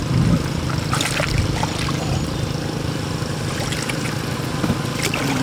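Hands splashing and grabbing in shallow, muddy floodwater while catching a catfish, with a few short splashes about a second in and again near the end, over a steady low rumble.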